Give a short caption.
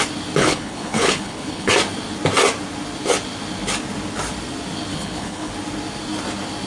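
A hand stirring salt through dry sifted flour in a large plastic bowl.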